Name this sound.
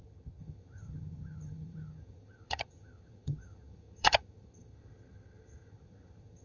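bird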